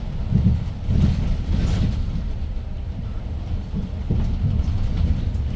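Interior noise of a 2012 Hyundai New Super Aerocity city bus under way: the low rumble of its CNG engine and the road. A few knocks and rattles from the body and fittings come in the first two seconds.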